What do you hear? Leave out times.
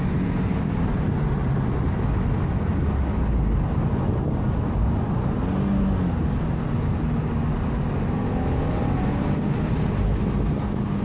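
The 2015 Subaru WRX's turbocharged 2.0-litre flat-four engine is heard from inside the cabin, running steadily under way over tyre and road noise.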